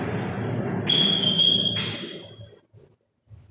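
Chalk writing on a blackboard: scraping strokes, with a high steady squeak from the chalk about half a second in that lasts about a second.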